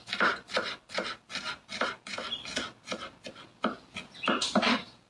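Knife slicing smashed garlic cloves on a cutting board: quick, even cuts at about four a second, stopping shortly before the end.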